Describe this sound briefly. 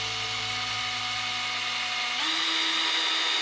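Power drill running on a wooden screen-door frame.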